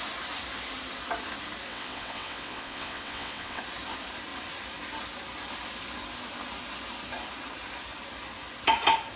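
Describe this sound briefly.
Vegetables frying in a pan on the stove, stirred with a wooden spoon.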